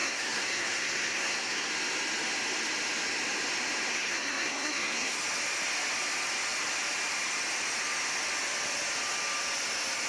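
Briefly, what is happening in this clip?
CNC vertical band sawmill running and sawing a log on its carriage: a loud, steady machine whine and hiss.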